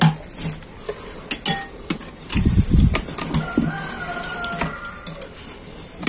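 Metal spoons tapping and clinking against glass bowls of sauce as they are stirred and set in place: a few light, separate clicks, with a dull low thump about two seconds in.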